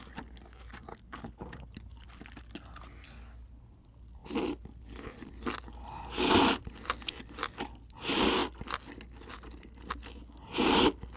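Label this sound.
eating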